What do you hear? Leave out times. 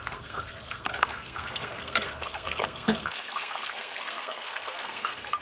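Water dripping and trickling from freshly boiled spaghetti draining in a metal pan over a pot.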